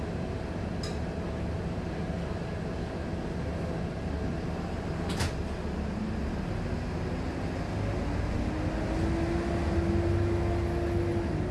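Scania K230UB single-deck bus under way, heard from inside: a steady diesel engine and road rumble. About halfway through, a drivetrain whine rises in pitch as the bus picks up speed, then holds. There is a single sharp clunk a little before it.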